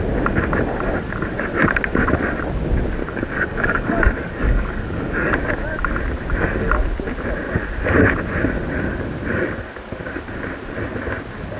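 Snowboard sliding and scraping over chopped-up, tracked snow, with a few sharp knocks as it hits bumps, the loudest about eight seconds in. The noise drops off over the last couple of seconds as the rider slows.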